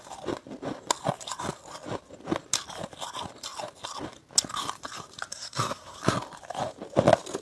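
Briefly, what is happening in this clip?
Bites and chewing of chunks of freezer frost, close to the microphone: dense, irregular crunching throughout.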